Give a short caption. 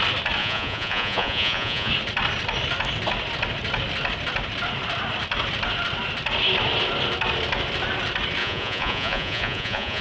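The 6 hp Fairbanks Morse throttle-governed engine on a half-scale OTTO friction-drive tractor runs steadily while driving a circular sawmill by flat belt, its exhaust popping in an even beat.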